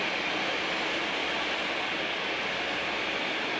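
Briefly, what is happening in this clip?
Jet engine noise from a Boeing 737-800 airliner's two CFM56 turbofans as it comes in to land: a steady, unchanging sound with a strong high hiss.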